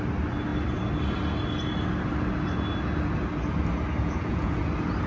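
Steady low outdoor background rumble with a faint, steady hum running through it.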